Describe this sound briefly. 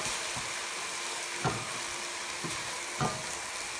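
Ground beef sizzling in olive oil in a stainless steel pot while a wooden spoon stirs it, with about half a dozen sharp knocks of the spoon against the pot.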